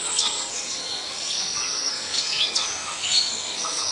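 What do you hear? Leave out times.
Forest ambience: birds giving many quick, high, downward-sliding chirps, over stretches of steady high buzzing trills from insects or birds.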